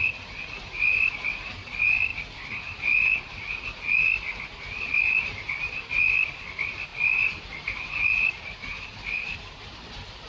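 Night-time animal calls: a short call repeated about once a second, with softer calls between, stopping shortly before the end.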